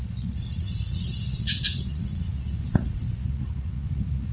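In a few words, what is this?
bird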